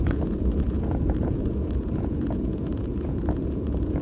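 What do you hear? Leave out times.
Wind rushing over the microphone of a moving bicycle, with tyres rumbling on a tarmac lane and scattered clicks and rattles from the bike over bumps.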